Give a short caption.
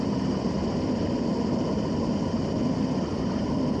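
Steady low rumbling background noise, even throughout, with no distinct sounds standing out.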